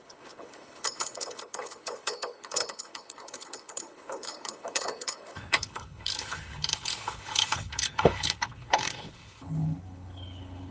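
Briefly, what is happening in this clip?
Irregular metal clicks and clinks from hand tools as the driveshaft's universal joint is bolted back onto the truck's rear axle yoke. It comes in bursts of quicker clicking, like a wrench ratcheting, with short pauses between.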